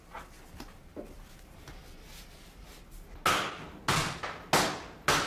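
A lump of Parian clay paste being beaten with oak beaters to drive out air bubbles: four heavy, evenly spaced thuds about two-thirds of a second apart, starting a little past halfway. Before them there are only faint soft handling sounds of the clay.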